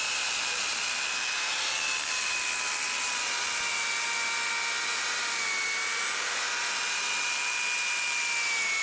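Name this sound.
chainsaw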